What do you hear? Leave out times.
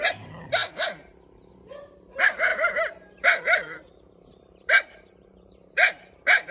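A puppy barking over and over, in single barks and quick runs of several, with short pauses between them.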